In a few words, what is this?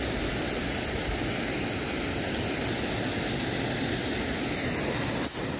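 sprinkler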